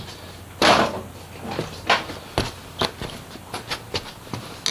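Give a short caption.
Irregular clicks and knocks of plastic motorcycle fairing panels and their fasteners being handled and fitted.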